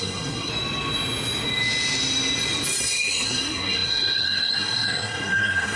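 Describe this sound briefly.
CSX intermodal freight train of double-stack container cars rolling past with a steady rumble, its wheels squealing in high, drawn-out tones that come and go as the cars take the curve off the wye.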